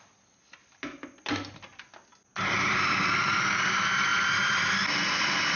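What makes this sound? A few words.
food chopper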